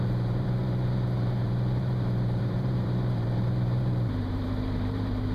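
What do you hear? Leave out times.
Cirrus SR22's 310 hp six-cylinder engine and propeller droning steadily, heard inside the cabin in flight.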